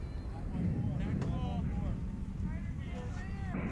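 Softball players' high voices calling out and chattering across the field in short bursts, over a steady low rumble of wind on the microphone.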